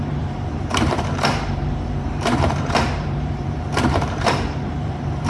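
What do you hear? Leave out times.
Canon Pixma G2010 inkjet printer working through its print-head cleaning cycle.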